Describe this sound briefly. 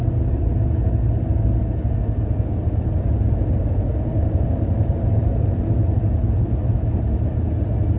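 Concrete mixer truck's diesel engine running steadily, a continuous low rumble.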